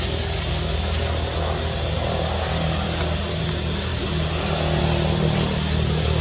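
A steady low hum, even in level throughout, over a faint hiss, with a few faint ticks.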